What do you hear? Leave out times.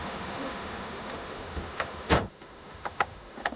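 A mass of honey bees buzzing around an open hive and a mesh package shaker box, a steady dense hum.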